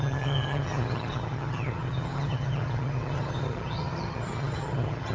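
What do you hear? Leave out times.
Gray catbird singing: a loose, rambling run of short, varied notes, many sliding quickly in pitch, over a steady low hum.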